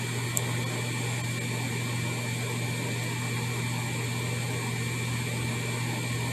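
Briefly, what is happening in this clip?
Steady low electrical hum with a faint high whine and hiss.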